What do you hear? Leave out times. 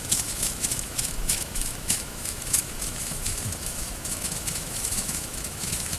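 Wolves' paws crunching on crusted snow.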